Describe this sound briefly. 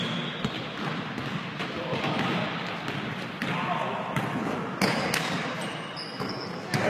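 Basketball bouncing on a hardwood gym floor during a pickup game, with the players' indistinct calls and talk mixed in.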